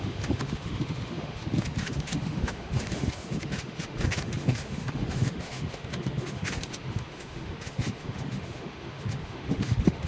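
Sleeved photocards being flipped through and dealt onto piles: many small plastic clicks and rustles from the card sleeves, coming irregularly throughout.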